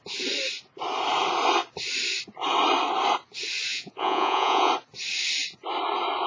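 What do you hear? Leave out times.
A person blowing up a large elephant balloon by mouth.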